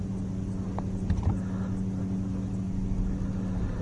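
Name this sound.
motor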